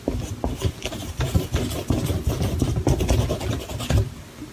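Stiff paintbrush scrubbing acrylic paint, a run of short, irregular scratchy strokes that stops about four seconds in.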